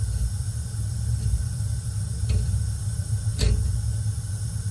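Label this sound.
gas burner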